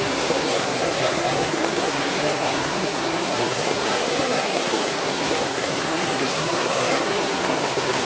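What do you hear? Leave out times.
Steady rush of water pouring over a concrete weir on a stream, with faint voices of people talking in the background.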